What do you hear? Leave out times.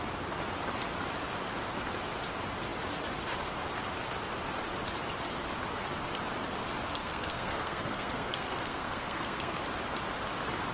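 Steady rain falling: an even hiss with many small sharp drop ticks scattered through it.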